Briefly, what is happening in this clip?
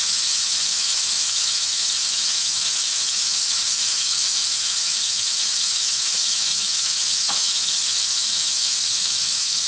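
Beef entrecote (ribeye) steak sizzling in hot oil in a stainless steel frying pan.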